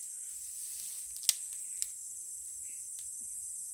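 Steady high-pitched chorus of night insects. Two sharp clicks cut through it about a second and a half and two seconds in; the first is the louder.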